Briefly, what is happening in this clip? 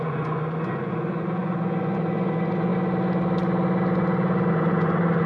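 Sound decoder in a model Class 23 'Baby Deltic' locomotive playing a single Napier Deltic diesel engine sound through a small EM2 speaker, the engine running under power.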